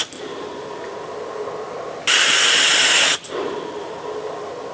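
A person drawing a hit through a dual-coil rebuildable dripping atomizer with its cooling turbine removed and its airflow three-quarters open, then blowing out a large vapour cloud. It sounds as airy hissing: a loud stretch breaks off just after the start, another lasts about a second from about two seconds in, and a third starts near the end, with softer breath hiss between.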